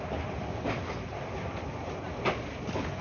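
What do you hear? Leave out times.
Kintetsu Nishi-Shigi Cable funicular car climbing, heard from inside the car: a steady low rumble from the running gear, with irregular sharp clacks of the wheels on the track.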